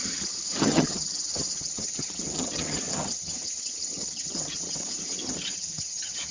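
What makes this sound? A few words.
cicada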